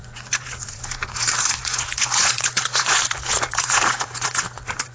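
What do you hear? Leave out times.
Foil wrapper of a trading card pack being torn open and crinkled by hand: a few scattered crackles.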